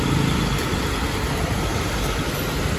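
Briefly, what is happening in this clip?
Diesel engine of a Kobelco crawler excavator running, mixed with passing street traffic and motorcycles.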